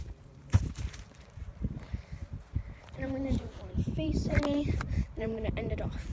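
Other people's voices talking in the background, heard in short snatches, over irregular low thumps of footsteps and a handheld phone being carried, with one sharp knock just under a second in.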